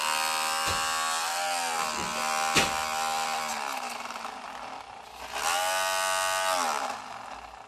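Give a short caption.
Small electric drive motor from a toy train, running directly off a solar panel and whining as it spins.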